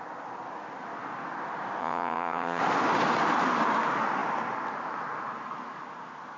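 A car driving past: a swell of tyre and road noise that builds for about two seconds, is loudest midway and then fades away.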